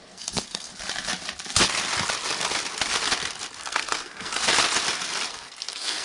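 Plastic shrink-wrap crinkling and crackling as it is pulled and torn off a cardboard box, in a dense run of crackles with a sharper snap about one and a half seconds in.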